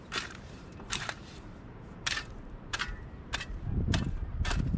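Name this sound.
shovel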